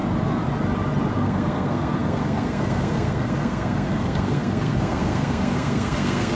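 Large belt-driven exhaust fans running steadily: a loud, even rushing of air with a low motor hum underneath.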